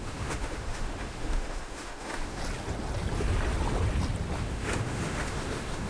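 Wind buffeting the microphone over choppy water lapping against the boat and rocks, with a few short splashes.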